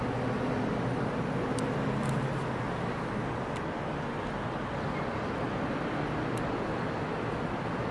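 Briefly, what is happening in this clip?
Steady rumble of distant engines.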